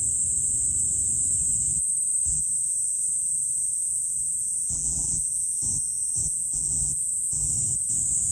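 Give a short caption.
Insects trilling in the trees in one unbroken high-pitched drone, with a low rumble that comes and goes beneath it.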